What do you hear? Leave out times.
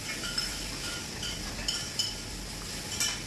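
Food sizzling in a pan while metal utensils clink against pans and dishes, with about five sharp clinks spread through the steady sizzle.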